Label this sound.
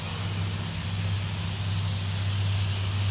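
spray gun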